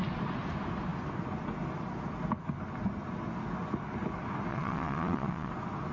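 Landslide rumbling steadily as rock and debris pour down a mountainside, with a few sharp knocks about two and a half seconds in.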